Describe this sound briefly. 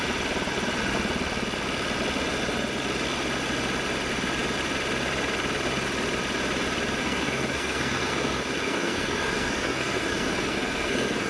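Helicopter's turbine engine and rotor running on the ground.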